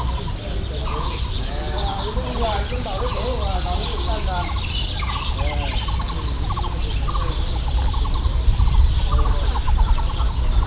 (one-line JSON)
{"title": "嘉義公園槌球場, Chiayi City - in the Park", "date": "2017-04-18 11:04:00", "description": "in the Park, birds sound", "latitude": "23.48", "longitude": "120.47", "altitude": "58", "timezone": "Asia/Taipei"}